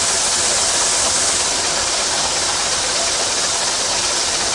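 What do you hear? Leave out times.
Bizon Z056 combine harvester running steadily while its unloading auger pours grain into a steel trailer: a constant machine drone mixed with the hiss of falling grain.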